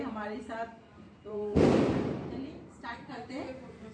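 A single sudden bang about two seconds in, the loudest sound here, fading over about a second, between stretches of a woman speaking.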